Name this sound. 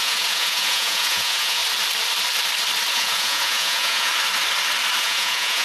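frying food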